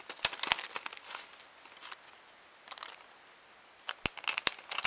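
Paper crinkling and rustling in short bursts as die-cut paper pieces are handled and worked loose, with a few sharp clicks a little after four seconds in.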